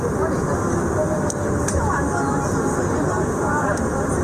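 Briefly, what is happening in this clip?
A busy, steady din of voices and traffic-like noise.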